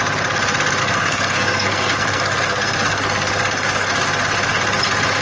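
Super 8 cine projector running, a steady mechanical clatter with a rapid even rhythm and a constant hum that never rises or falls.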